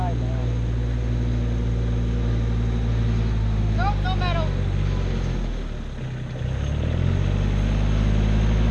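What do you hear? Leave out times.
Engine of a small tractor with a front loader bucket running as it works, its note dropping and climbing several times as it is throttled up and down under load.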